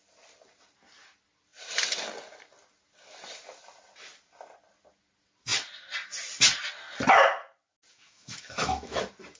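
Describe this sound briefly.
A spaniel giving a series of short, separate barks.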